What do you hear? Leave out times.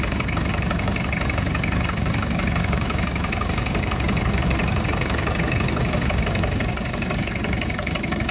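Vintage tractor engines running steadily under load as they pull ploughs through the soil.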